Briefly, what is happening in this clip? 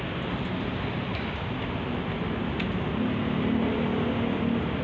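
Steady outdoor noise of nearby road traffic, a continuous rumble and hiss with no distinct events.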